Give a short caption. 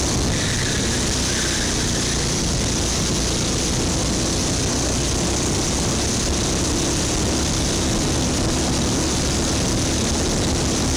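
Go-kart engine running hard around the track, heard from the kart itself, very loud and steady with a dense rushing rumble.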